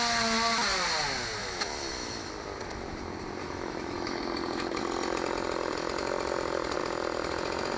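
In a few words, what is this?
chainsaw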